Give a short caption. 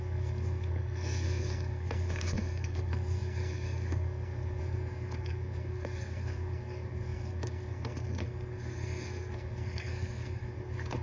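A person chewing a mouthful of fried chicken sandwich, with quiet mouth noises over a steady low hum.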